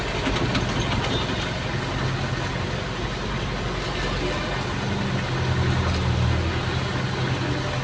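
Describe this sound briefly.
Hydraulic excavator's diesel engine running, heard from inside the cab, its note swelling louder in stretches as the boom and bucket dig and swing a load of wet soil.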